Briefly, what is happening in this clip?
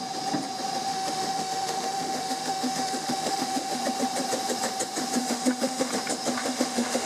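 Ffestiniog Railway double Fairlie steam locomotive 'Earl of Merioneth' and its coaches passing, with a steady high-pitched tone and steam hiss over the rolling train.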